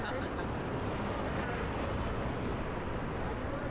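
City street traffic noise: a steady roar of road vehicles, with brief voices near the start.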